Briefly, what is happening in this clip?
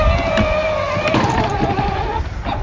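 Electric drive motors and gearbox of a John Deere Gator kids' ride-on toy whining as it drives over grass, with a low rumble underneath.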